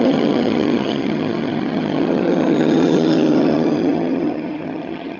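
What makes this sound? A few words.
race car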